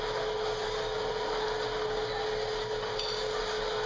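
Steady hiss from a teppanyaki flat-top griddle with vegetables cooking on it, over a constant hum, with a few faint ticks of utensils.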